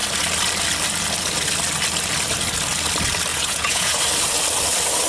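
Water gushing and spraying from an Apex Xcess trough valve into a concrete stock trough as its cap is screwed back on, with the water supply still on. A steady rush of water.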